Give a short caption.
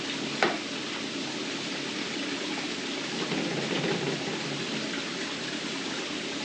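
Steady hiss of water, even and unbroken.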